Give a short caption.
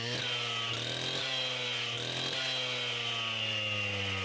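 Stihl TS420 concrete cut-off saw's single-cylinder two-stroke engine running just after starting on a new primer bulb.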